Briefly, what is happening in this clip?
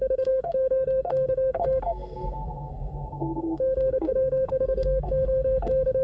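Morse code from an Elecraft K2 transceiver's speaker on a crowded 20-metre CW contest band: several stations keyed at once at different pitches, fast dots and dashes overlapping.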